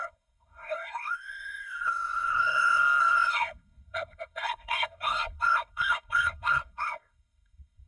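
Elk bugle call blown through a bugle tube, imitating a bull elk: a short yelp, then a whistle that rises and holds high for about two and a half seconds before dropping off, followed by a run of about ten quick chuckling grunts.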